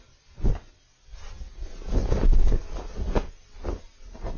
Blanket noises d7s(2)
Heavy Blanket getting Moved Around
Blanket, Heavy, Large